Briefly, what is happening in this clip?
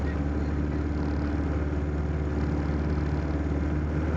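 1946 Piper J-3 Cub's piston engine and propeller droning steadily in cruise flight, heard from inside the small cabin.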